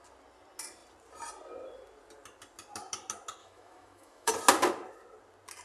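Kitchen utensils and containers clinking and clattering during food preparation: scattered light clicks and clinks, then a louder burst of rattling clatter about four and a half seconds in, and a couple of small knocks near the end.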